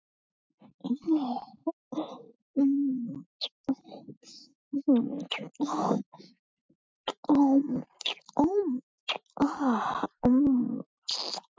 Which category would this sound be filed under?
Speech > Solo speech